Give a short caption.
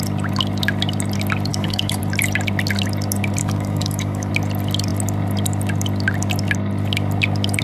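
Aquarium air bubbler sending up a constant stream of small bubbles that pop and drip at the surface, over the steady vibrating hum of a fish tank filter.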